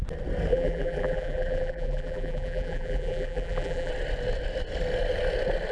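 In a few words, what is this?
boat engine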